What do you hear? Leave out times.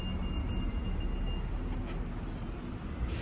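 City street traffic: a steady low rumble of vehicles.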